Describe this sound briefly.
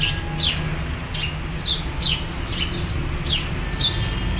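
Small birds chirping busily, with many short high chirps following one another throughout, over a low steady rumble.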